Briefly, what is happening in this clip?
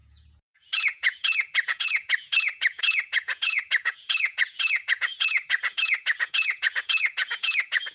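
Grey francolin (desi teetar) calling.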